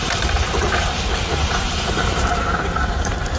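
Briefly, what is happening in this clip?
Axial SCX10 III RC rock crawler crawling slowly over rocks: a faint, steady whirr of its electric motor and gearbox, with a few sharp clicks and knocks.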